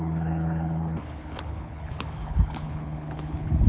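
A steady low mechanical hum that cuts off abruptly about a second in, followed by a few soft thumps of footsteps on concrete.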